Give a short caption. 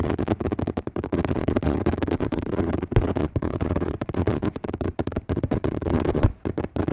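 Daytime aerial fireworks bursting in a dense, continuous barrage: a rapid string of bangs and crackling.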